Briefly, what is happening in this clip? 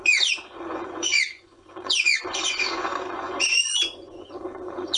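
Osprey calling: a long series of sharp whistled calls, each falling steeply in pitch, coming one after another.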